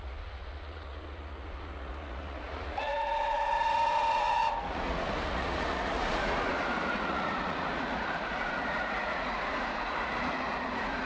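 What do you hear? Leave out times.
Peppercorn A1 Pacific steam locomotive 60163 Tornado running through a station at speed.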